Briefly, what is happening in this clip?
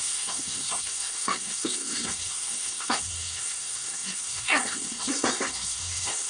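Chopped green chillies and tomato pieces frying in a wide aluminium pan.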